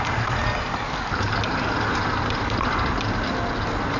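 Electric powerchair moving over tarmac: a steady low motor hum and tyre rumble. There is a sharp knock right at the start and another a little under three seconds in.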